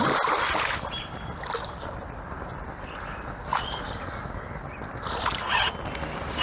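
A large hooked pike thrashing at the water's surface: one loud splash in the first second, then a few short, quieter splashes.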